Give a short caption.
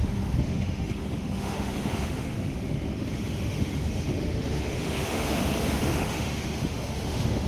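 Wind buffeting the microphone with a steady low rumble, over water washing against the jetty and the harbour shore.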